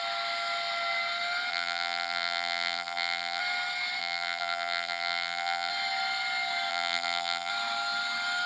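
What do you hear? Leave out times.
Homemade ducted coaxial copter in flight: its two counter-rotating propellers give a loud, steady whine made of two close tones that waver a little in pitch now and then.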